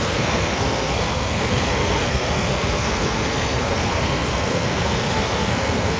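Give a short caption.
Muddy floodwater rushing through turbulent rapids: a loud, steady rush of churning water with no letup.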